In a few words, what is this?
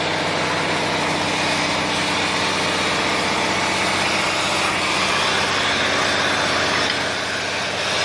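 cutting torch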